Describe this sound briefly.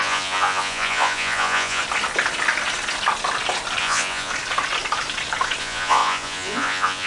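Hot oil sizzling and crackling steadily in a stovetop deep-fry pot with a wire frying basket, where batches of potato chips are being fried.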